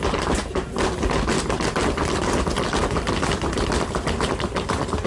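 Dancers' hard-soled shoes stamping Huaylash zapateo footwork on a concrete floor: a fast, dense run of sharp taps, several a second.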